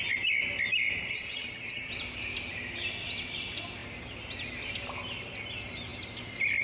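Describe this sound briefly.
Birds chirping.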